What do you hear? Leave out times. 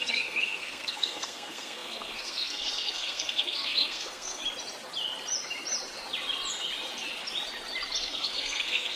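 A dense chorus of many small birds chirping and trilling, with calls overlapping continuously, over a steady wash of flowing water.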